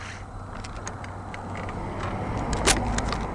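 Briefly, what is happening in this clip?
Wind rumbling on a moving camera's microphone, with scattered sharp clicks and rattles from handling.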